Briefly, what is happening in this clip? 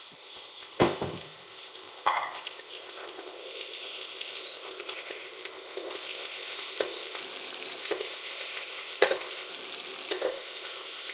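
Pigeon breasts frying in butter in a frying pan: a steady sizzle that grows louder.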